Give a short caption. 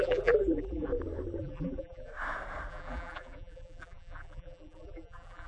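Muffled underwater sound picked up by a camera below the surface: gurgling water movement and bubbles.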